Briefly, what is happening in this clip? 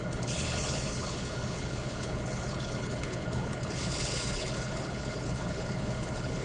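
Siemens Sysmex CS-2500 coagulation analyzer powered on and idle, its internal fans and pumps humming steadily with a few faint whining tones.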